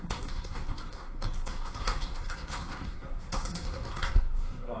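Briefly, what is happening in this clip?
Typing on a computer keyboard.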